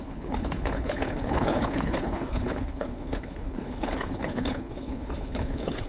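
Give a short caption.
Mountain bike rolling down a dirt and rock trail: tyres crunching over the ground, with the frame and parts rattling in scattered clicks and knocks over a low rumble of wind.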